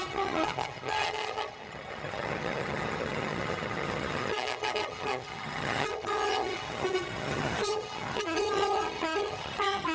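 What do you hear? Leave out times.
Trucks sounding their air horns over and over as they pull away, short toots and longer held blasts at several different pitches, over diesel engines running.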